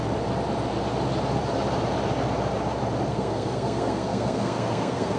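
C-130H Hercules' four Allison T56 turboprop engines running steadily as the aircraft taxis, a constant low drone with a faint hum underneath.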